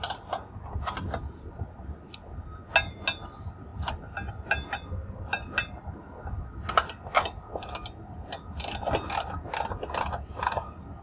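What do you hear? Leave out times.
Hand ratchet wrench clicking in bursts as it tightens the mounting bolts of a tensioner bracket on a steel conveyor frame, with short pauses between groups of strokes.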